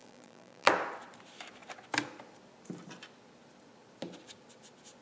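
Player-button cords being plugged into the jack sockets of a small Arduino turn-timer box: a few separate sharp clicks and knocks, the loudest about half a second in, with smaller ones near one and a half, two and a half and three and a half seconds in.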